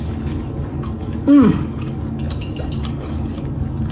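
A person chewing a mouthful of chicken and cheese quesadilla close to the microphone, with faint wet clicks of the mouth. About one and a half seconds in, one short hum with falling pitch breaks in.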